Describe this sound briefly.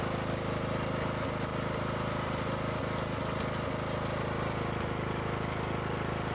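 Briggs & Stratton 18.5 hp OHV riding-mower engine running steadily at a constant speed. The owner says it runs rough.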